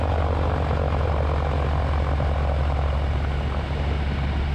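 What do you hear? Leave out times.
PulsR flexwing microlight's engine and propeller running steadily as the aircraft taxis: a constant low drone with an even rush of noise over it, heard from the cockpit.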